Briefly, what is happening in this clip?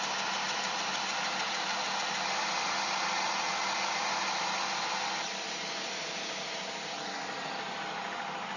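High-speed wood router, serving as a tool post grinder, running loudly while its stone grinds the jaws of a turning lathe chuck: a steady whine with grinding noise.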